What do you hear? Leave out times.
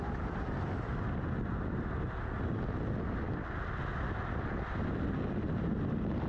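Steady wind rushing over a camera microphone mounted next to the wheel of a moving Kugoo G-Booster electric scooter, mixed with its knobby tyre rumbling on the road.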